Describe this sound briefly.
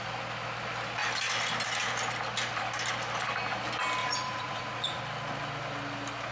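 Truck-mounted well-drilling rig's engine running steadily.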